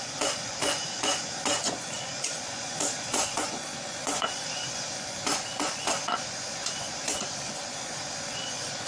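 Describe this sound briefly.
A hand hammer striking a hot golok machete blade held in tongs on a steel anvil.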